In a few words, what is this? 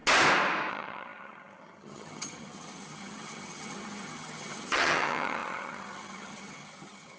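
gunshot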